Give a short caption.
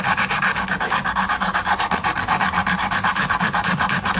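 Needle file rasping in quick back-and-forth strokes inside a rivet hole in a metal armour plate, widening it by about half a millimetre so the rivet can slide and the joint moves more freely.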